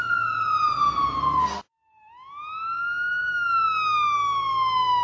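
Siren wailing: one slow wail falling in pitch and cutting off abruptly, then after a brief gap a second wail that rises and slowly falls again.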